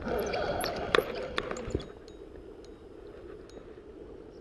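Clicks and light rattles of a Shimano Exage spinning reel being handled close to the microphone, mostly in the first two seconds, over the steady rush of the river.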